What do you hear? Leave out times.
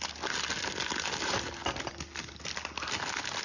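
Plastic Oreo cookie wrappers crinkling and tearing as packets are opened and the cookies tipped out into a glass bowl.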